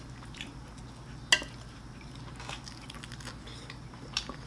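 Chopsticks clicking and tapping against a ceramic plate while eating, a few light clicks with one sharper click about one and a half seconds in, over a faint low hum.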